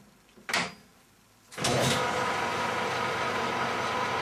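Two sharp clicks about a second apart, then a small metal lathe's motor starts about one and a half seconds in and runs steadily with a whine.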